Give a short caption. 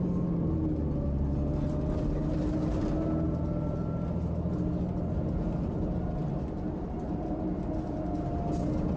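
A New Flyer D40LFR transit bus's Cummins ISL diesel engine, heard from inside the passenger cabin, idling with a steady hum.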